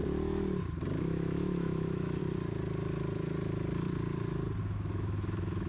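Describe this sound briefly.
A vehicle engine running under load, its revs rising and falling several times.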